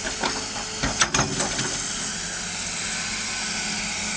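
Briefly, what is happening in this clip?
Hitachi hydraulic excavator's diesel engine running steadily while it loads soil into a steel dump-truck bed.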